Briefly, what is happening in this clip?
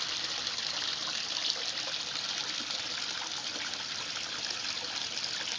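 Rock waterfall spilling into a koi pond: a steady, unbroken splashing trickle of falling water.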